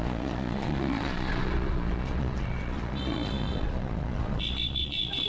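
Road traffic noise with a steady low rumble, broken by vehicle horn toots: a short one about three seconds in and a longer, high-pitched one starting near the end.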